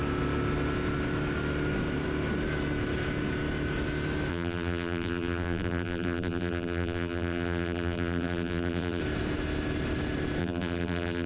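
Yamaha Grizzly 700 ATV's single-cylinder engine running steadily, heard from on board while it drives along a dirt road, with a thin whine that rises slightly in pitch over the first few seconds.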